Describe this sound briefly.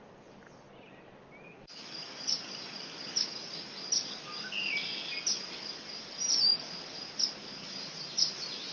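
Field insects trilling steadily and high.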